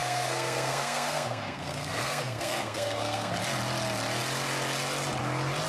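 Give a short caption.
Monster truck engine running hard, its revs repeatedly dropping off and climbing back as the driver works the throttle, with tyres churning dirt.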